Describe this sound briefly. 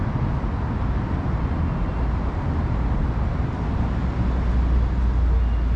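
Road traffic passing steadily.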